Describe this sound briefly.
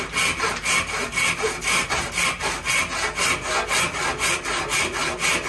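Handsaw cutting into a wooden hammer handle held in a vise, deepening the slot for a new wedge.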